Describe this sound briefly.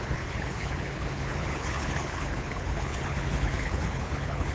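A low, steady boat-engine drone that fades in and out, over wind and river water moving against the quay wall.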